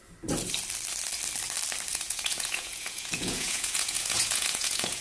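Potato chunks frying in hot mustard oil in a wok: a dense sizzle full of crackling pops that starts suddenly about half a second in, as the potatoes hit the oil, and carries on steadily.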